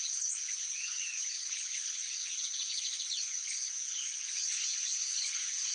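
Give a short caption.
Outdoor countryside ambience.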